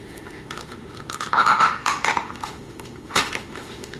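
Candle packaging being torn and crinkled open by hand. A run of crackles and snaps comes about one and a half seconds in, then one sharp snap near the end.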